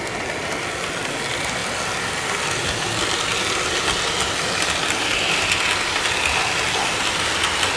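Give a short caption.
HO-scale model freight train rolling along its track, the wheels clicking over rail joints and the cars rumbling.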